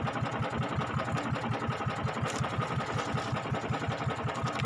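Small fishing boat's engine idling steadily, with an even pulsing beat several times a second.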